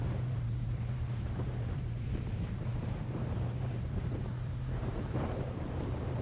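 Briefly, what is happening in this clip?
Fishing boat under way: its engine runs with a steady low drone while water splashes against the hull in irregular surges and wind buffets the microphone.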